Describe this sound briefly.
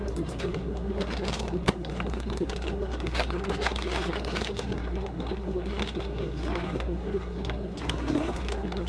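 Water-filled plastic fish shipping bags being handled and opened, crinkling and crackling, with water sloshing and pouring out as the fish are emptied. A steady low hum sits under it throughout.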